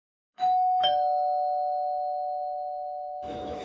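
Two-note ding-dong doorbell chime: a higher note struck about half a second in, a lower one half a second later, both ringing on and slowly fading.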